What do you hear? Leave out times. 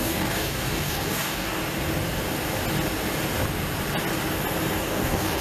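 Trumpf L2530 4 kW CNC laser cutter cutting metal sheet: a steady, loud hiss from the cutting head with a steady machine hum underneath.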